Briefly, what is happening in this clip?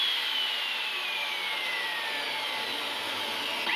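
Electric metal cut-off saw (abrasive chop saw) running under no load after repair of its on/off switch: the motor whine wavers in pitch.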